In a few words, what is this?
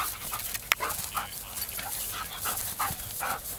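dog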